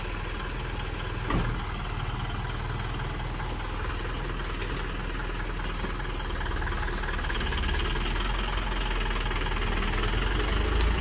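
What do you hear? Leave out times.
A light box truck's diesel engine idling.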